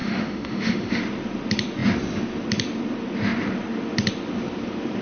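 A few short, sharp clicks at a computer, some in quick pairs, about a second apart, over a steady low hum.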